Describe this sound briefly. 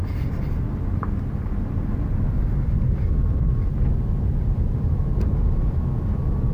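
Road and engine noise inside a moving car's cabin: a steady low rumble.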